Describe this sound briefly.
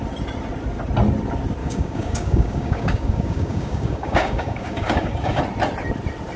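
CAT 426F backhoe loader's diesel engine running steadily under load while the backhoe bucket digs and dumps brick rubble and soil, with sharp clanks and knocks of bucket and debris a handful of times.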